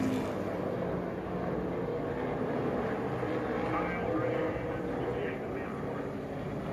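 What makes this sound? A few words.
race car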